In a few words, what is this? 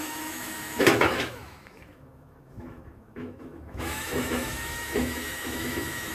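cordless screwdriver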